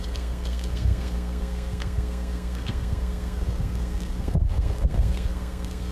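Steady electrical hum and buzz, with faint clicks and rustles of Bible pages being turned to a passage, a few slightly louder ones about four and a half seconds in.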